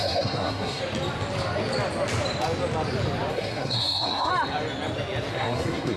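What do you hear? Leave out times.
Ambience of a basketball game in a large gym: a basketball bouncing on the hardwood court and a few sneaker squeaks under steady chatter from spectators and players.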